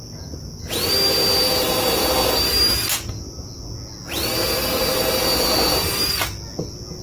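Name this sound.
drill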